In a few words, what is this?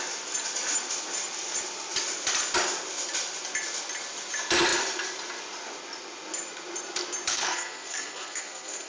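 cutting machine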